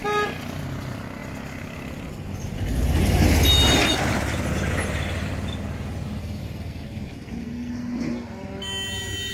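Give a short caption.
Traffic on a narrow rural road: vehicle engines passing, with two louder swells as vehicles go by close.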